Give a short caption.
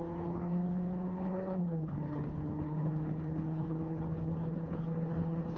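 Renault Clio Williams rally car's 2.0-litre four-cylinder engine under hard acceleration, heard from inside the cabin.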